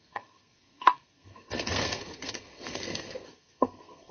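A plastic stirring stick tapping and scraping against the inside of a small plastic tub as a thick slime mixture is stirred: a few separate taps, then about a second and a half of fast continuous scraping, then one more tap.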